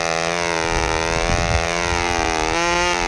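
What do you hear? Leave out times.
Fox .35 two-stroke glow engine of a Sig Spad-7 control-line model running flat out in flight. Its high buzzing pitch rises and falls over and over as the plane circles.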